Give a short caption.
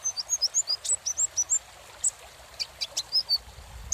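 Kolibri ninja (konin) sunbird singing: fast runs of high-pitched chirps and quick trilled phrases in bursts, over a steady background hiss.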